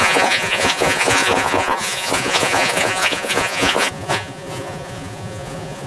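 Dense crinkling and rustling full of small crackles for about four seconds, stopping abruptly near the middle.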